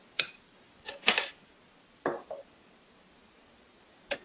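Soft scattered clinks and knocks of a long metal bar spoon and small containers being handled: a plastic measuring cup and a soy sauce bottle. About eight short taps, the loudest a little over a second in, with two quick ones near the end.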